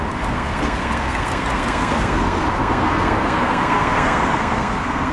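A car passing on the street, its tyre and engine noise swelling gradually to a peak about four seconds in.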